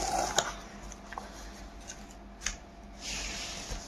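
Hollow plastic toy-truck parts being handled and fitted by hand: soft scratchy rustling with a couple of sharp plastic clicks.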